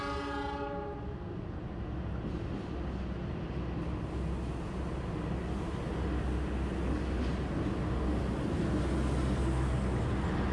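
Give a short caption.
A train passing close by on the next track.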